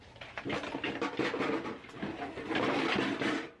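Empty metal cookie tins being handled and lifted out of a tote: tins and lids clattering and scraping against each other, with a louder stretch about a second in and another near three seconds, plus a few sharp knocks.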